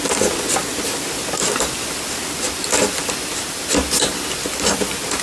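Craft knife cutting the hard plastic ridge off the end of a pen lid: a series of light, irregular clicks and snicks as the blade bites and slips through the plastic.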